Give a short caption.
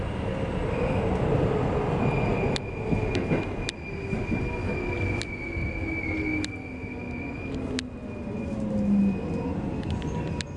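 Keikyu 1500 series field-chopper electric train heard from inside the car as it slows for a station: the traction motor and gear whine falls steadily in pitch over the rumble of the running gear.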